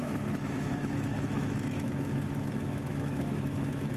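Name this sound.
go-kart engine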